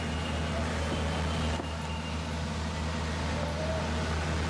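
Loud, steady low drone of a running engine, a deep unbroken hum with no change in pitch.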